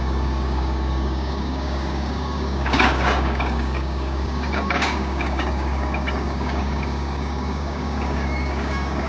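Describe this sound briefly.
Diesel engine of a Hitachi EX120 long-arm excavator running steadily with a low hum as the machine digs and shapes a ditch bank. A few sharp knocks are heard over it.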